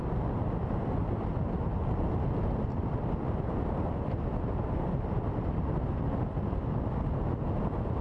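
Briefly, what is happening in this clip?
Steady rush of wind and road noise from an open-cockpit Ariel Atom cruising at freeway speed, with wind buffeting the exposed camera microphone and no distinct engine note standing out.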